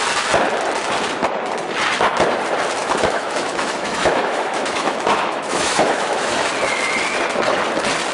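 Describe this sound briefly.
Fireworks crackling and popping densely and without a break, many sharp bangs overlapping.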